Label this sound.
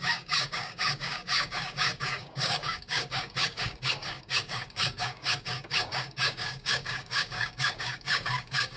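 hacksaw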